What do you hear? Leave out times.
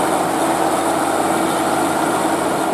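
CLAAS Crop Tiger 30 rice combine harvester running loud and steady while its unloading auger pours grain out.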